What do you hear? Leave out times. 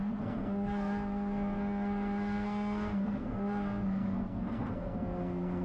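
Race car engine heard from inside the stripped, caged cabin under hard driving. The note climbs and drops back repeatedly as the car brakes and accelerates.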